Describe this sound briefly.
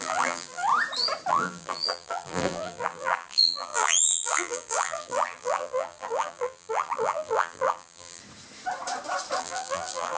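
Guinea pigs wheeking: fast runs of short, high squeals that each rise in pitch.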